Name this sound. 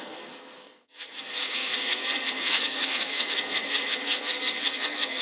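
machine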